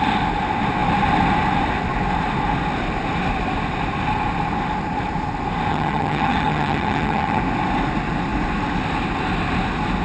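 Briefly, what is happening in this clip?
Steady rush of airflow over the microphone of a camera on a paraglider under winch tow, with a faint steady hum running through it.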